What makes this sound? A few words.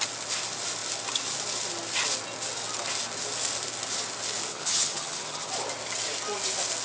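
griddle frying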